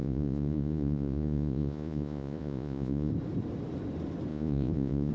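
Steady low rumble of a jet airliner's engines and rushing air, heard inside the cabin during the climb after takeoff.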